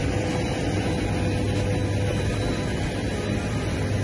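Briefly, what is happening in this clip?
Steady mechanical hum of airport apron machinery: a low drone with a fainter higher tone over an even rushing noise.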